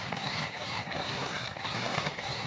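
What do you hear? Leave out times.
Electric RC drift car heard from on board.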